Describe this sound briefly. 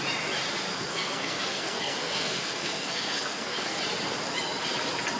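Steady outdoor forest ambience: an even hiss with faint, scattered bird calls.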